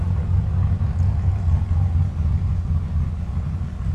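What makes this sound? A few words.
car engine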